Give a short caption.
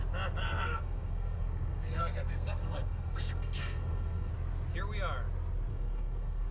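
Steady low drone of a semi truck's diesel engine and road noise, heard from inside the cab while it drives down the highway. A man talks over it.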